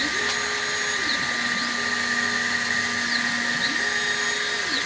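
Stepper motors of a diode laser engraver's gantry moving the laser head through an outline preview: a faint whine that rises in pitch as each move speeds up, holds, then falls as it slows, several moves in a row. A steady faint high whine runs beneath.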